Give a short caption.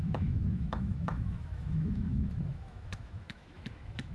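Dry kava root being pounded with a hand stone on a stone block.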